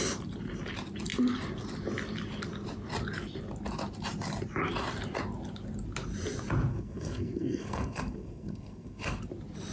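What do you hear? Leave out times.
Close-up eating sounds: chewing, with scattered light clicks and knocks of a utensil working a papaya.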